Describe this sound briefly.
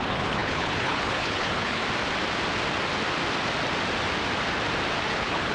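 Steady, loud wind rush over the camera microphone from the airflow of a tandem hang glider in flight.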